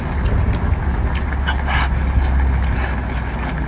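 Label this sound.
low rumble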